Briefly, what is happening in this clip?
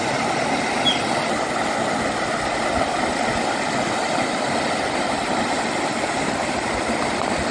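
Shallow mountain river rushing over a stony bed: a steady rushing of water.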